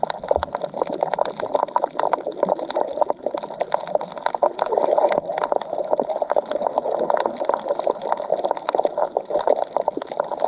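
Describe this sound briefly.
Underwater reef ambience picked up through a camera's waterproof housing: muffled water sloshing with a dense, irregular crackle of clicks.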